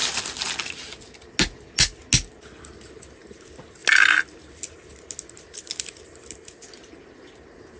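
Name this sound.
knocking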